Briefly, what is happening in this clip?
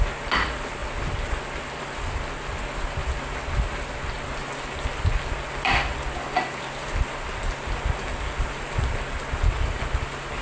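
Low, uneven rumble of a pot of vegetables in coconut milk simmering on a gas burner. Two sharp clicks break in.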